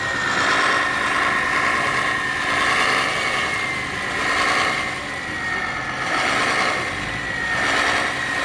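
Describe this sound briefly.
Radio-controlled scale IFA W50 truck's electric drive whining as it crawls up a steep shale slope under load. The whine sags slowly in pitch several times, with a regular swelling and fading.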